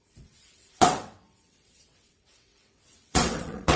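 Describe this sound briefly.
Hard strikes of a home-made softcombat falcata, made of heat-hardened foam rubber with a bamboo rod core, hitting a plastic water bottle on a wooden workbench.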